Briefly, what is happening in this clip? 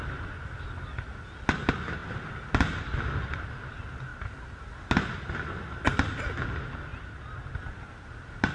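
Aerial fireworks shells bursting overhead: about ten sharp bangs in irregular clusters, some in quick pairs, each trailing off in a low rumble.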